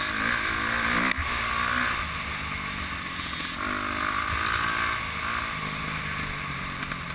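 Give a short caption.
Dirt bike engine revving up and down as the bike is ridden, heard from a camera mounted on the bike.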